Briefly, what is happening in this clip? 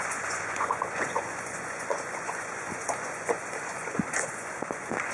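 Samoyed eating chunks of meat from a plastic bowl: irregular wet chewing and smacking, with scattered clicks of teeth against the bowl, over a steady background hiss.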